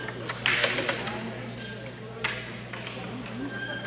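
Wooden crokinole discs clicking on the board: a quick cluster of clacks about a second in and one sharp click about two and a half seconds in, over murmuring voices in the hall.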